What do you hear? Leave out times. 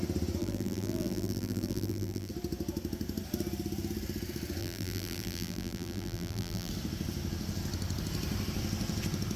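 Street traffic dominated by motorcycles.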